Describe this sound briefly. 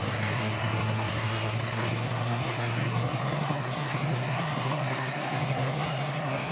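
Freightliner Class 70 and Class 66 diesel locomotives pulling a container freight train away.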